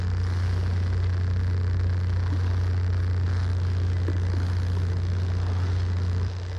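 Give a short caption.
Steady low rumble of wind buffeting the phone's microphone.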